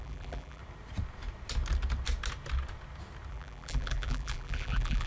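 Typing on a computer keyboard: scattered keystrokes in short irregular runs.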